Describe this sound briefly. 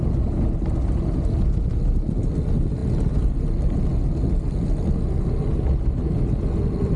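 Wind buffeting the camera microphone and tyres rumbling on a dirt road as a mountain bike coasts downhill.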